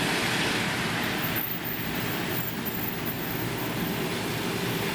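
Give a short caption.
Steady hiss of rain falling on a wet street, with the tyre swish of cars on the wet road swelling and fading several times.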